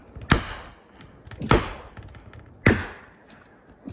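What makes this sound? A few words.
tree felling blows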